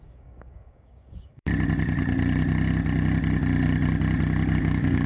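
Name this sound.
car engine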